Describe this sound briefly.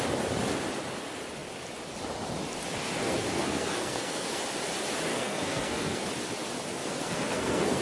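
Ocean waves and wind.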